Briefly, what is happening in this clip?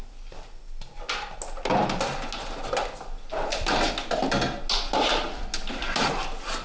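Irregular knocks, bumps and clatters of objects being handled and moved as someone rummages through a cabinet, over a low steady hum.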